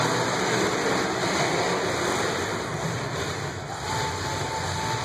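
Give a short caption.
Engines of several demolition derby cars running in the arena, blended with the steady noise of a large grandstand crowd.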